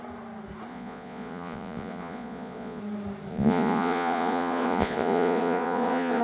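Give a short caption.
Renault Clio R3 rally car's naturally aspirated 2.0-litre four-cylinder engine at full throttle. The pitch climbs and drops again at each sequential gear change, with sharp cracks at the shifts.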